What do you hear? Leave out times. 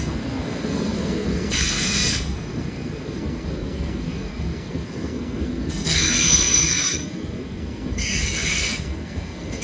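South Western Railway electric multiple unit running through the station at speed without stopping.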